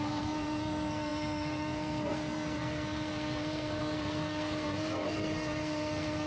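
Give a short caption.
Force1 Velocity RC speedboat's electric motor whining as the boat runs across the water.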